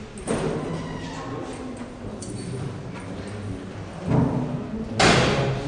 dans les couloir de la prison
enregistré lors du film Fleur de sel darnaud selignac
Saint-Martin-de-Ré, France